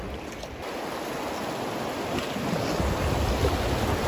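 Rushing river water in a rapid, growing louder, with a low rumble of wind buffeting the microphone from about three seconds in.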